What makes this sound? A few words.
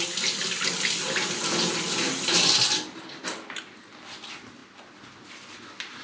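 water tap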